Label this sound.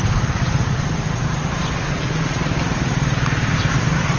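engine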